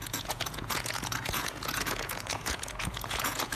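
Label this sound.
plastic packaging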